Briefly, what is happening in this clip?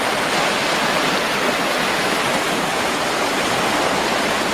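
Steady rush of a small river in spring flood pouring in white-water rapids over stepped dolomite ledges.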